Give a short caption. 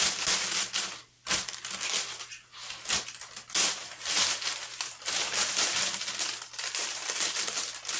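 Thin clear plastic plant sleeve crinkling and rustling as it is handled and pulled open, in irregular bursts with a few short pauses.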